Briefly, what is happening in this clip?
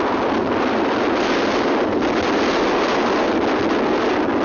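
Loud, steady wind rush on the microphone of a camera moving through street traffic, with vehicle noise beneath it.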